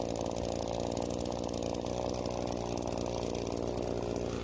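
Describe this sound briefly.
Petrol string trimmer (whipper snipper) running at high revs and cutting grass.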